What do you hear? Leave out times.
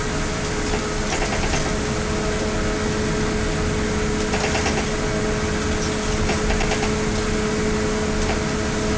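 2009 Gillig Advantage transit bus, with a Cummins ISL diesel and Allison B400R transmission, cruising, heard from inside the bus. A steady drivetrain howl holds one pitch over the engine drone and road noise, with occasional knocks from the body.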